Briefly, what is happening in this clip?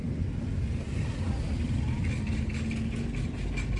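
Car driving, heard from inside the cabin: a steady low rumble of engine and road noise.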